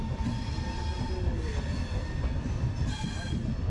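Duronto Express sleeper coach running on the rails after leaving the station, a loud steady rumble heard from on board. Thin high-pitched wheel squeal comes in and out over it, strongest near the end.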